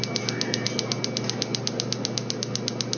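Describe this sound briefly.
PiezoWave Vet piezoelectric shockwave applicator firing, held against a dog's hip.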